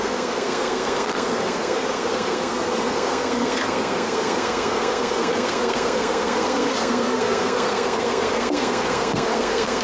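Steady hum of a hive of honeybees crowded into a starter colony, with two light knocks near the end as the hive cover is set down.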